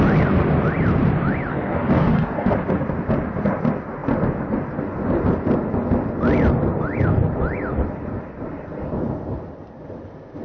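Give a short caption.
Thunder from a lightning strike.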